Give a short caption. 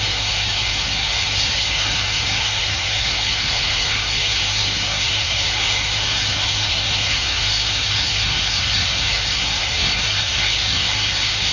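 Cordless drill running steadily as its bit cuts a bolt hole through the sheet-metal rocker flange of a 1999 Dodge Ram 2500. The motor whine wavers slightly in pitch, over a steady low hum.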